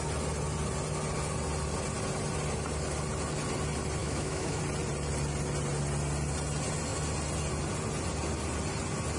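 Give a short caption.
Rice combine harvester's engine running steadily under load, a loud drone with a pulsing low hum.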